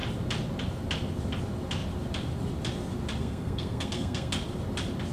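Chalk tapping and scratching on a chalkboard as words are written: an irregular run of short, sharp clicks, several a second.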